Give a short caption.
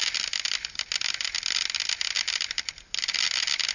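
Hop Kee "Love Out Loud" firework fountain giving off long spells of dense crackling, broken by short gaps, with a few brief piercing whistles between them.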